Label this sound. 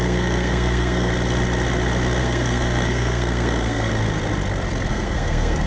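airplane engine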